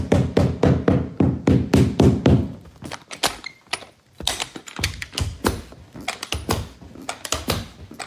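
Claw hammer tapping down tap-down gripper metal, the metal threshold strip that holds the carpet edge: quick, even strikes at about four a second for roughly three seconds, then scattered, lighter knocks.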